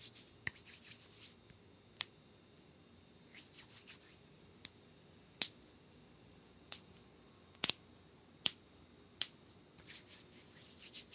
Sound effects > Human sounds and actions
HUMANSkin hand rubbing cracking fingers dry sound NMRV FSC2
Caressing hands dry sound and cracking fingers
Cracking, Hand